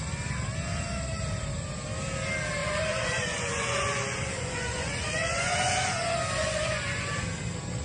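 Eachine Wizard X220 racing quadcopter flying overhead: the whine of its 2205 2300KV brushless motors and propellers, rising and falling in pitch as the throttle changes.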